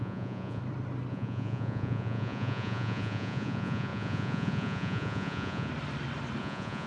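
Floatplane's propeller engine running at power as the plane skims across the lake on its floats, a steady, even drone.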